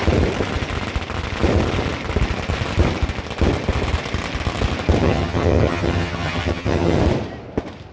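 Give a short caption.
Aerial fireworks going off in rapid succession.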